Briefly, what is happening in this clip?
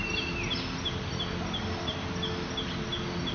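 Small birds chirping and calling, with rapid high ticking and a few short whistles, over a steady low hum.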